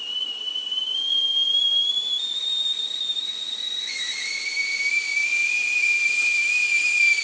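A whistling kettle at the boil: steam under pressure rushes out through the small hole in the spout whistle. The whistle climbs slowly in pitch over a steady hiss, and a second, lower tone joins about four seconds in. Near the end it dies away with a falling pitch.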